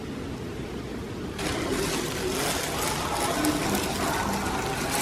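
A low steady rumble, then from about one and a half seconds in, thin disposable plastic gloves crinkling and rustling as they hold a kitten's head.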